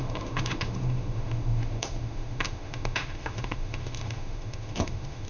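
Scattered light clicks and taps from an iPhone's glass display and metal frame being handled and closed together, with two sharper clicks, one a little over one and a half seconds in and one about four and a half seconds in. A low steady hum runs underneath.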